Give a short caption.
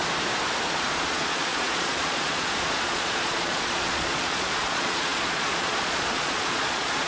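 Hōryū Falls, a tall waterfall plunging into its pool: a steady, dense rush of falling water that never changes.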